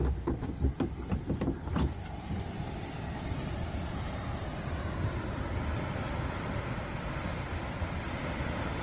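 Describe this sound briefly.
Steady rushing of surf breaking on a sandy beach, blended with road traffic noise, growing slowly louder.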